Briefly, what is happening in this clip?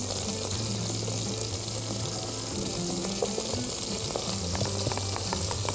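Chicken thighs frying in a pan with a steady sizzle.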